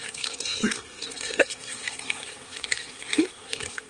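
Water dripping off the leaves of a freshly watered durian seedling into wet soil: three clear, short, rising plinks, spread over the few seconds, among fainter drips.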